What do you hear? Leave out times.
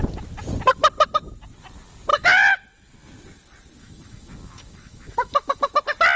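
Turkeys gobbling, answering a man's imitation gobbling calls.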